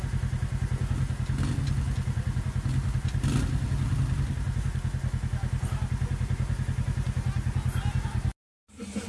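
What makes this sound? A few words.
UTV engine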